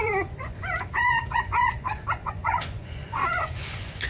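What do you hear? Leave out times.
Young puppy whining at a closed playpen gate.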